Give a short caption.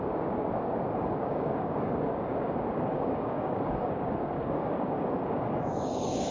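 Whitewater rapids rushing steadily around a kayak, heard close from the boat.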